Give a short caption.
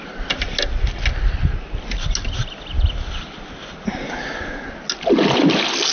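Water splashing close to the bank as a hooked rainbow trout breaks the surface.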